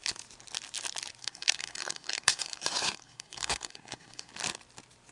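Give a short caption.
A trading card pack's wrapper being torn open and handled, heard as a run of irregular rustles.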